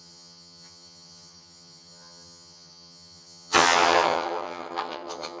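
A single 9mm shot from a Glock 19 pistol firing a 147-grain Remington Golden Saber round, about three seconds in, its report fading over about two seconds, with a few light metallic clinks after it. Crickets chirr steadily throughout.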